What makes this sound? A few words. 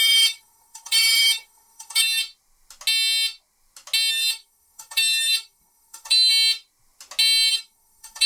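alarm buzzer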